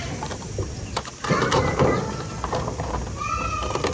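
Sharp plastic clicks and knocks as a toy fire truck's fold-out ramp track is snapped into its storage bay and the plastic truck body is handled. A short chirp comes about three and a half seconds in.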